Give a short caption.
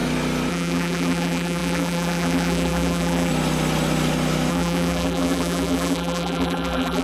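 Norwood HD36 portable band sawmill's engine idling steadily.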